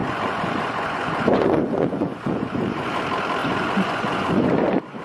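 Large vehicle's engine idling close by with a steady rumble; it briefly drops away about five seconds in.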